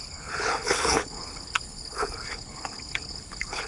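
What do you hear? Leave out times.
Close chewing and mouth-smacking of a man eating fried fish by hand.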